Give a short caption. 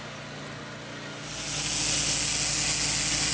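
Pressure washer's motor running steadily.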